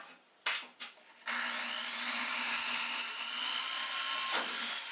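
Corded electric drill boring a pilot hole through black steel stovepipe: two short knocks, then the motor starts about one and a half seconds in, its whine rising as it spins up, holding high, and beginning to wind down near the end.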